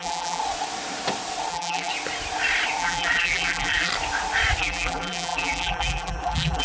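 Birds chirping and calling in quick runs over a steady background drone, with two low thumps near the end.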